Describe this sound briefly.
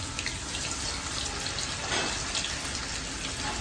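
Fish frying in hot oil in a pan: a steady sizzle with small crackles.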